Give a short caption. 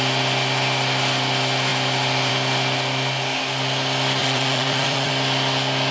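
Dremel-type rotary tool running steadily, its diamond burr grinding into wet Welsh slate: a constant motor hum under a gritty grinding hiss.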